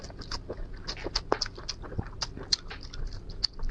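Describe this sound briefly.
Close-miked mukbang eating: wet chewing and quick lip-smacking clicks throughout.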